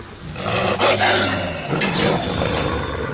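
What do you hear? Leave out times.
A string of wild animal sounds: high insect-like trilling and bird chirps.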